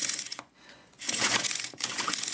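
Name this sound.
pull starter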